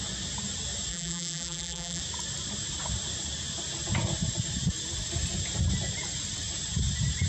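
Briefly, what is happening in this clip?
Steady forest insect chorus, a continuous high hiss with one held high tone, broken by irregular low thumps and rumbles several times.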